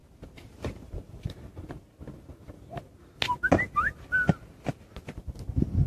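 Scattered taps and footfalls as a man walks the balance-beam obstacle and jumps down. About three and a half seconds in, the loudest part: a few sharp knocks with a brief run of high whistle-like chirps.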